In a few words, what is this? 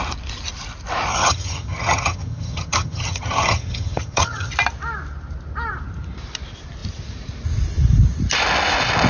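knife carving wood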